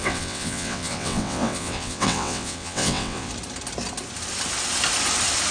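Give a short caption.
Diced red onion sizzling in hot oil in a nonstick pan, stirred with a wooden spatula that knocks and scrapes against the pan a few times.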